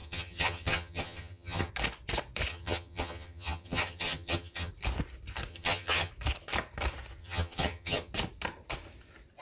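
A deck of tarot cards being shuffled by hand, the cards slapping and clicking against each other at about three to four a second, stopping about eight and a half seconds in.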